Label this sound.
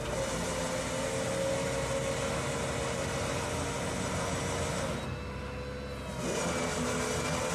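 hoist motor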